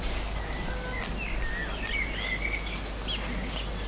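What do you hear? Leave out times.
A lamb grazing close by, tearing and chewing grass in a scatter of short sharp clicks.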